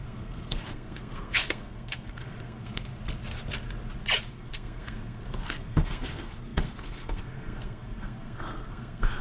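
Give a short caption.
Masking plastic and masking tape being worked by hand.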